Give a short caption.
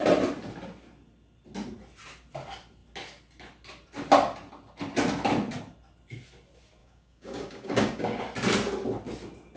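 Kitchenware being put away: irregular knocks and clatter of dishes and pots set down, with cupboard doors opening and closing.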